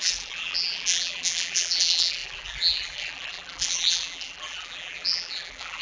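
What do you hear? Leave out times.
A flock of lovebirds chattering.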